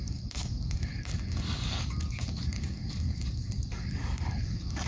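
Wood fire crackling, with sharp, irregular pops every second or so over a low rumble.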